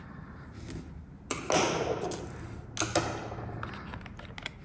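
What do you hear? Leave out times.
Small screwdriver ticking in quick light clicks as it turns the battery-cover screw in a plastic toy RC car's chassis.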